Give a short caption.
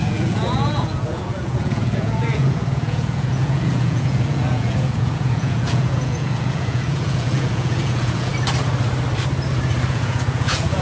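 A motor vehicle engine idling steadily close by.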